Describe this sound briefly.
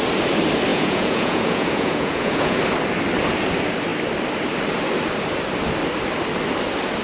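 Sea surf: small waves breaking and washing steadily over rocks and up to a concrete block embankment, an even, continuous rush of water.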